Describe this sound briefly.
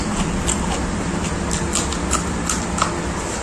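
Close-up eating sounds of fatty pork curry and rice eaten by hand.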